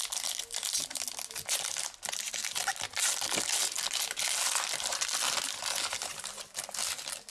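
A foil trading-card pack wrapper being torn open and crinkled by hand: dense crackling and crinkling that eases off near the end.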